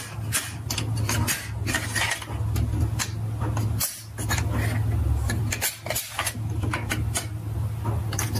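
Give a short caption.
A toy truck being handled, with many sharp clicks and rattles over a low steady hum.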